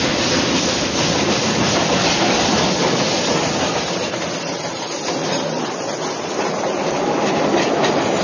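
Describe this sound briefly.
Narrow-gauge steam locomotive getting under way with a train of open wagons: sharp exhaust chuffs with hissing steam, the beats quickening as it picks up speed.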